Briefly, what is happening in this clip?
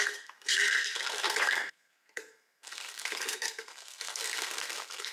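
Frozen berries clattering into a blender jar as they are tipped in from a bag, in two long runs of dense rattling.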